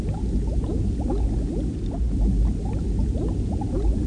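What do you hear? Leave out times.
Continuous underwater bubbling and gurgling of water: a dense low rush full of many small pops.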